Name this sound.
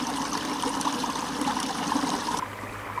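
stream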